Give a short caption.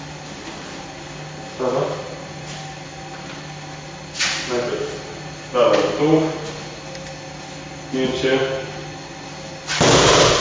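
Roundhouse kicks striking a handheld kick shield.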